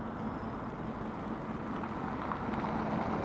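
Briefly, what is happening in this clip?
Road traffic noise.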